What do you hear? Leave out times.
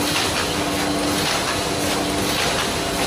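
Automatic paper lunch-box forming machine running at speed.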